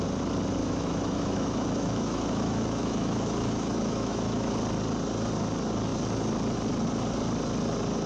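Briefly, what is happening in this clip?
Small single-cylinder petrol engine of a homemade one-ski snowmobile running.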